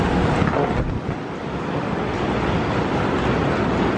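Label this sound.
rolling suitcase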